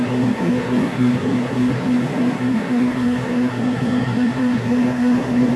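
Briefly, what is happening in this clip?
Cabin noise of an American Airlines MD-80 climbing out.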